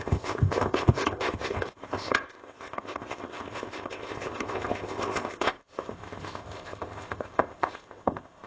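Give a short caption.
Ratchet wrench clicking in quick runs of rapid ticks as a door-hinge bolt is backed out.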